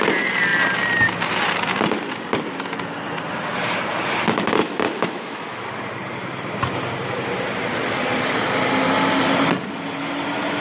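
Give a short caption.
Fireworks display: aerial shells bursting with sharp bangs, single and in quick clusters, all through.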